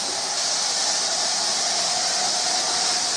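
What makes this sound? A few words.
steam locomotive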